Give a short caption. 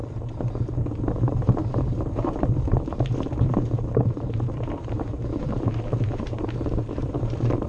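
Mountain bike riding down a rough dirt trail: a steady low rumble with dense rattling and clicking from the tyres on loose ground and the bike jolting over bumps.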